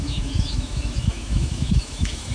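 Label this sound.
outdoor ambience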